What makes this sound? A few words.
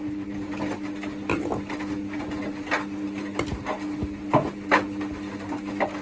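washing machine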